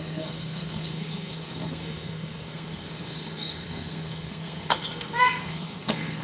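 Hot oil sizzling steadily in a kadai as deep-fried chicken 65 pieces are lifted out with a perforated steel skimmer. About five seconds in there is a sharp click, then a brief high-pitched sound.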